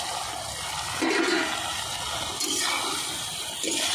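Fried potato and pointed gourd pieces sliding from a steel bowl into a wok of hot masala, sizzling, with several scrapes and knocks of metal on metal. The loudest comes about a second in.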